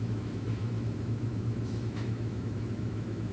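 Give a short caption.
Steady low electrical hum over constant machinery noise from a submerged arc welding setup, with a couple of faint clicks.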